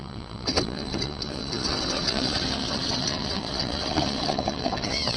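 Axial SCX10 II RC rock crawler's electric motor and gear drive whining as it crawls over rock, with a sharp click about half a second in and a falling whine near the end as the motor winds down.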